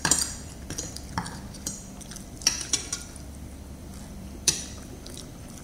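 Spoon and fork clinking and scraping on a plate while eating: about five sharp clinks spread out, with quiet stretches between.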